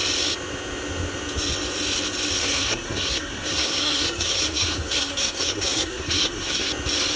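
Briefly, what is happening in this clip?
Wood lathe starting up and running with an ebony blank spinning in the chuck, while a hand-held narrow chisel cuts into it in repeated scraping bursts.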